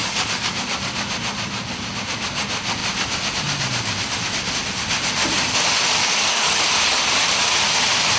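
Gold metallic foil pom-poms being shaken, a dense crinkling rustle with a fast flicker, louder from about six seconds in.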